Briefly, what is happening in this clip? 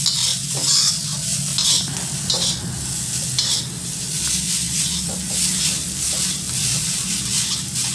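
Fried rice sizzling in a wok over a high flame while a metal spatula scrapes and tosses it in repeated strokes, under a steady low hum.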